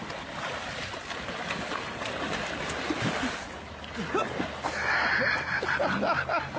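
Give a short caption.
Splashing and scuffling in shallow pond water as two people wrestle and one is pushed in.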